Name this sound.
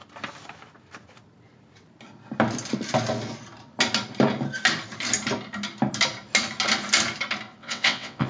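clothes hangers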